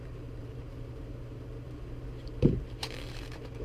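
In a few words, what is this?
plastic packaging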